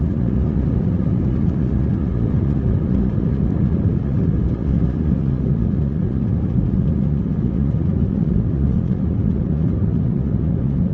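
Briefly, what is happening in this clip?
Cabin noise of an Airbus A321 at takeoff thrust, heard from a seat over the wing: a steady, loud roar of the jet engines and rushing air as the airliner leaves the runway and climbs out.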